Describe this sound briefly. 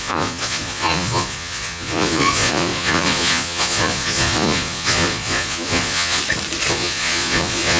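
Fried rice sizzling in a hot wok while a spatula stirs and turns it, with scattered sharp knocks and scrapes of the spatula against the pan.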